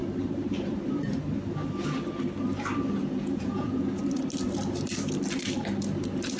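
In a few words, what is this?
foil wrapper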